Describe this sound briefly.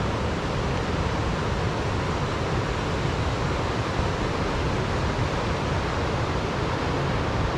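A rocky mountain river rushing over stones, a steady even rush of water that does not change.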